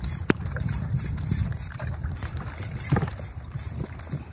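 Low, noisy rumble of wind on the microphone aboard a small inflatable boat, with one sharp click about half a second in.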